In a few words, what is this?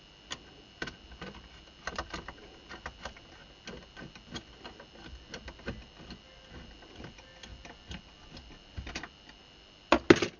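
wrench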